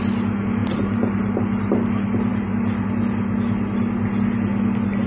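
A metal slotted spoon clinking and scraping lightly against an aluminium kadai while garlic, curry leaves and dried red chillies are stirred in a dry roast, a few faint clinks over a steady low hum.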